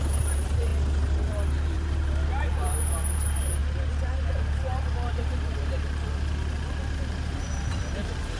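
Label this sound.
vehicle engine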